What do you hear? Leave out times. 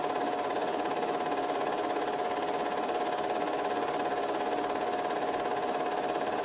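An 8mm film projector running: a steady mechanical whir with a constant tone through it.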